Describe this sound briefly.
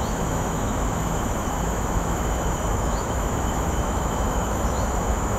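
Steady, high-pitched drone of insects over a low rumble.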